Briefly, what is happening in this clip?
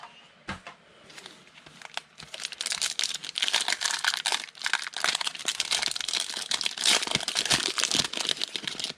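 Foil wrapper of a trading-card pack being handled and torn open by hand.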